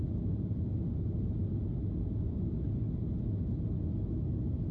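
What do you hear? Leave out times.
Boeing 737-800's CFM56 jet engines and the rumble of its wheels on the runway, heard from inside the cabin over the wing: a loud, steady, deep rumble as the airliner rolls along the runway.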